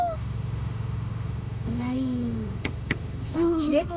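Children's wordless vocal exclamations, drawn-out 'ooh'-like calls sliding in pitch, with two sharp clicks a little before the end, over a steady low background hum.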